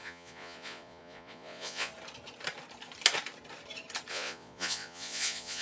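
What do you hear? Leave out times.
Clicking and crinkling of a clear plastic packaging tray of pink ball ornaments being opened and handled, the baubles knocking against the plastic.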